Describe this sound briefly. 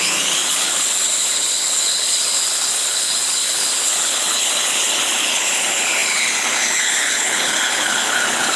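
Yamaha EF2800i inverter generator's single-cylinder four-stroke engine running steadily at full speed, economy mode off.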